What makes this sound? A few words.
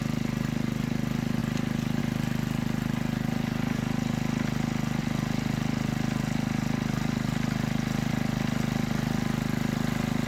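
tiller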